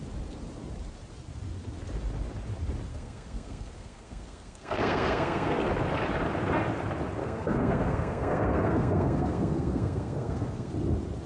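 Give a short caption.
Thunderstorm: steady rain with low rumbling thunder.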